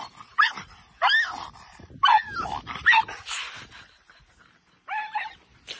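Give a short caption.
A dog barking in runs of short, high-pitched yips.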